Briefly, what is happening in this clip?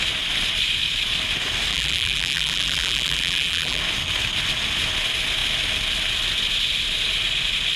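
Skydiving freefall: steady, loud wind rush buffeting the helmet camera's microphone.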